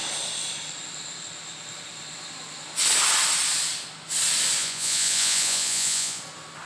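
Three loud bursts of hissing, the first starting about two and a half seconds in and the last stopping shortly before the end, over a steady low hum.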